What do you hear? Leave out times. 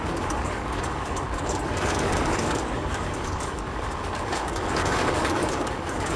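Small battery-powered DC motor running steadily, turning the water-filled drum of a miniature DIY concrete mixer through a small plastic gear.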